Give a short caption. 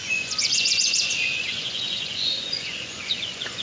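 A chorus of small songbirds, many short chirps and whistles over a steady outdoor hiss.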